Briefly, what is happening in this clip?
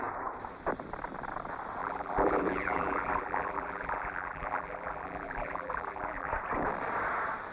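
Film battle sound of continuous gunfire and explosions, loud and dense, coming in swells with sharp cracks scattered through it. Several falling whistles run over the din.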